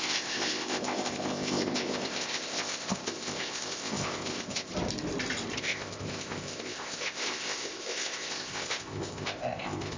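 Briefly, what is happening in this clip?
Refuse truck's rear compaction mechanism crushing a washing machine in the hopper: a continuous din of cracking, crunching and snapping metal and plastic.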